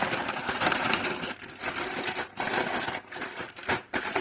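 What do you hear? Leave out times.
Chocolate-coated cereal pieces rattling and crunching inside a large plastic zip-top bag as it is shaken hard to coat them in powdered sugar.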